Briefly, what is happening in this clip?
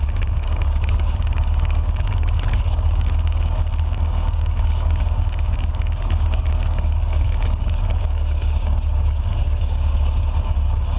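Cruiser motorcycle running steadily at road speed, with a deep, even rumble of engine and wind on the microphone.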